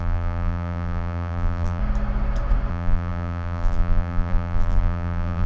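Scattered sharp clicks of a computer mouse and keyboard, irregular and a few each second at most, over a steady low hum.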